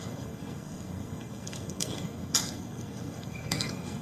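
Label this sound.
cutlery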